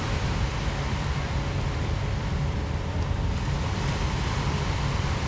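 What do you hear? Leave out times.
Wind buffeting a compact camera's built-in microphone: a steady rumble over an even outdoor hiss.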